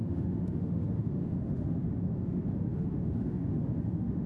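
Airliner cabin noise in flight: a steady, low rushing of engines and airflow heard from inside the cabin by a window seat.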